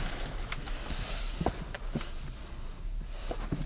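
Handling noise from a fitted baseball cap being turned over in the hands: a few light, separate taps and rustles over a steady low hum.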